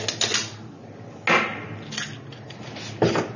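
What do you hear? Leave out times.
Hands handling the plastic case of an APC Back-UPS RS 600 and working its rear-panel screws with a small screwdriver: irregular clicks, taps and knocks of plastic and metal, with a few louder clatters.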